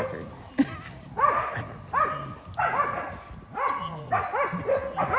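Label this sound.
dog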